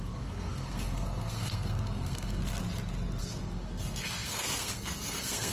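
A large cleaver cutting through a ripe papaya resting on a plastic bag, with one sharp tap about two seconds in. From about four seconds in the plastic bag crinkles. A low steady hum runs underneath.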